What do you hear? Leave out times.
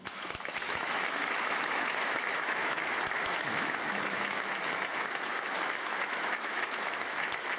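Audience applauding.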